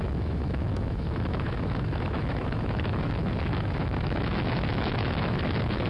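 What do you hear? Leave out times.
Heavy wind buffeting the microphone aboard a fishing boat running at speed, over the steady drone of its twin outboard motors and the rush of water.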